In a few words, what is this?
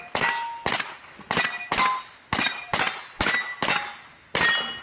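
gunfire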